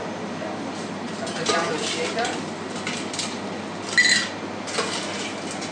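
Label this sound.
cocktail shaker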